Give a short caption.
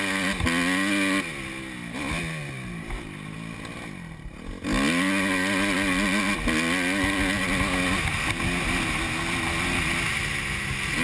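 Honda CRF250 dirt bike's four-stroke single-cylinder engine under way, its pitch rising and falling as the throttle opens and closes through the gears, easing off briefly a few times, with wind rush on the helmet-mounted camera.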